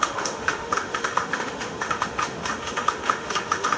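Crowd applauding, with individual hand claps standing out as sharp, irregular cracks several times a second.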